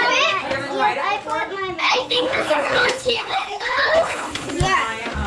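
Several young children talking and exclaiming over one another in high, overlapping voices, with a short knock about four and a half seconds in.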